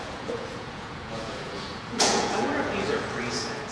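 Indistinct speech in a room, with a sudden sharp noise a little over one and a half seconds in, followed by more voice.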